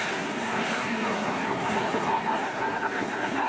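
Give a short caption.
A pack of dirt-track stock cars racing, several V8 engines running at once and revving up and down as they pass through the turns, with no letup.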